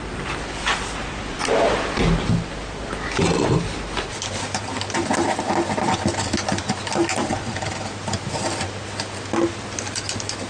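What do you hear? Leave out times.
Plastic Dyson DC62 vacuum parts handled and set down on a table: scattered irregular clicks and knocks, with cloth rubbing as the parts are wiped dry.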